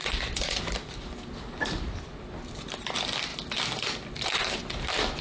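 Wrapper of a 2020 Bowman 1st Edition baseball card pack being torn open and crinkled by hand. It comes in scattered crackly bursts: a flurry at the start, a lull, then the busiest crinkling in the second half.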